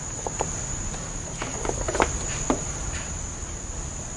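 Light clicks and taps of a plastic power plug being handled at the organ's metal socket bracket, over a steady high-pitched whine.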